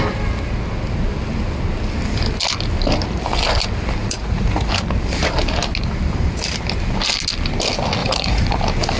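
Footsteps crunching on gravel at an irregular pace, over a low steady rumble.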